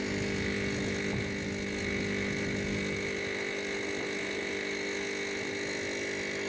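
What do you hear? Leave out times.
Small outboard motor on a small boat running at a steady speed, an even engine drone that holds its pitch throughout.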